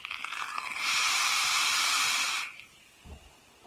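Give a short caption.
A draw on an e-cigarette box mod: a few brief crackles.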